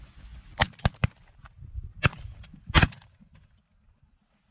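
A volley of shotgun shots from several hunters firing at a passing flock of ducks: about five sharp reports in three seconds, the loudest about a second in and another near three seconds.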